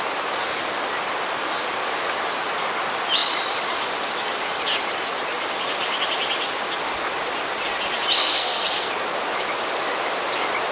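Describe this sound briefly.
Outdoor spring ambience.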